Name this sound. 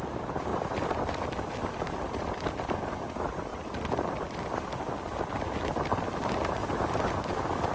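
truck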